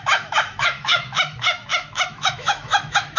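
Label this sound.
clucking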